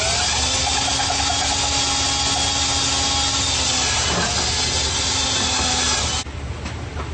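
Cordless drill boring a hole through a wooden board: the motor spins up, runs steadily for about six seconds with a brief knock about four seconds in, then stops suddenly.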